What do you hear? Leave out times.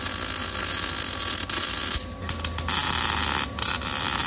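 MIG welder laying a weld bead on a steel gate, a steady crackling sizzle with a few brief stops between welds, over a steady low hum.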